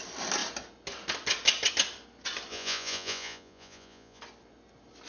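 A plate tapped and scraped against a saucepan to knock ground turmeric off it: rapid runs of sharp clicking taps, three runs in the first few seconds, then only a couple of faint taps.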